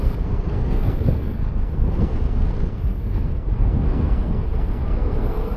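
2019 Kymco Xciting S 400 maxi-scooter's single-cylinder engine running at road speed through a bend, under a heavy low rush of wind and road noise. Near the end the engine note steadies and comes through more clearly.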